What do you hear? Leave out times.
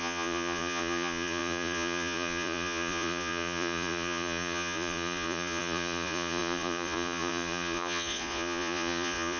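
Drill press motor running steadily while its twist bit drills through a steel carpenter's framing square.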